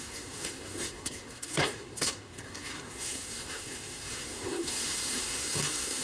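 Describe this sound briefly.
Dishes and utensils clinking and knocking a handful of times.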